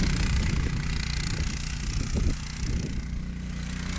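The 200 cc single-cylinder four-stroke engine (a Honda GX200 clone) of an off-road drift buggy kart, running as the kart drives.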